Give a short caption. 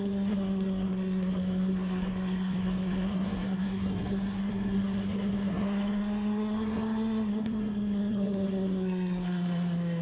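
Vehicle engine heard onboard at speed on a race track.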